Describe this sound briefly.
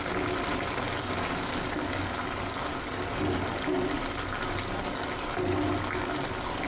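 Dal with drumstick leaves simmering in a pan, a steady bubbling, with a few brief louder bumps.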